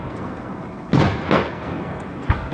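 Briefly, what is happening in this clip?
Aerial fireworks bursting overhead.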